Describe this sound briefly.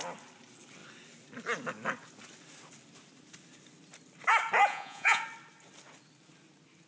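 Dog barking in short bursts, often two to four barks in quick succession.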